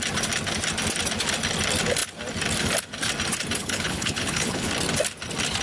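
Johnny-on-the-Spot hit-and-miss stationary engine running with a rapid, irregular mechanical clatter, dipping briefly a couple of times.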